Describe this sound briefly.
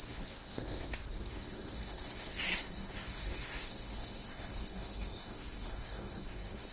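Steady high-pitched insect chorus, a continuous chirring of crickets.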